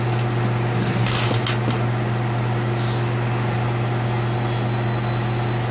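A few light clicks and a brief scratchy rustle as fingers work a thin wire through a leather watch-strap end piece and push out its small metal transport rods. A steady low hum runs underneath.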